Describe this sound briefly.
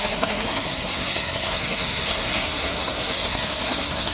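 Engine-driven circular sawmill running steadily, its saw blade cutting lengthwise through a hard jowar (Johar) log.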